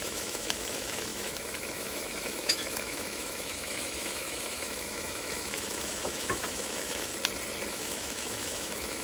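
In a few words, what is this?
frying food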